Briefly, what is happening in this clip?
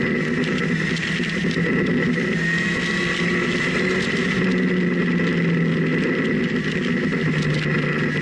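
Motorcycle engine running under way through a series of bends, its pitch rising and falling several times as the rider accelerates and eases off. A steady high whine and a rush of noise run under it.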